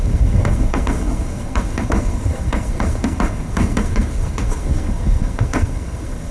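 Near-quiet room with a scattered series of faint, sharp clicks and taps over a low hum.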